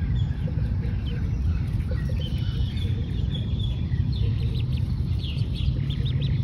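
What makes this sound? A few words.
duckling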